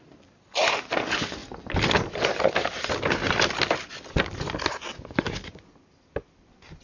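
Large printed paper pattern sheets rustling and crinkling as they are handled and turned over, loudest from about half a second in until about five seconds in. A sharp tap follows, then a few softer rustles near the end.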